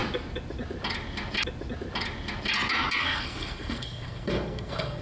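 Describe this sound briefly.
Hand wrench clicking and knocking against the bolts and brackets of a side-by-side's door while the door hardware is tightened: scattered sharp clicks and knocks at irregular intervals.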